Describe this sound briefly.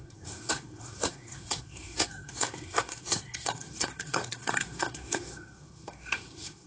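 Machete chopping into a thick bark-covered branch.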